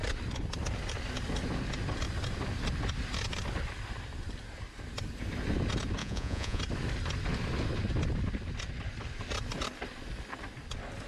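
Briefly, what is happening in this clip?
Downhill mountain bike descending a hard-packed dirt trail at speed: wind buffeting the camera microphone as a steady low rumble, tyres rolling and skidding over dirt, and frequent rattles and clanks from the bike over bumps.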